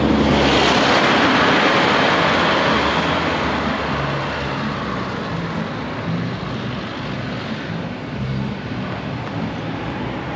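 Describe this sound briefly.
Motor vehicles passing close by on a road.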